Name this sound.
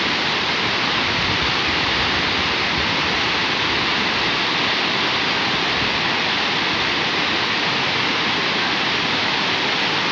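river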